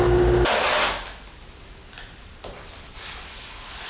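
Bandsaw running with a steady hum, cut off abruptly under a second in. Then a faint, quiet shop with a few light taps of handling.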